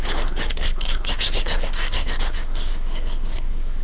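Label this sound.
glue bottle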